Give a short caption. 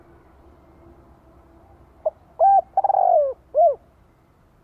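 Spotted dove cooing.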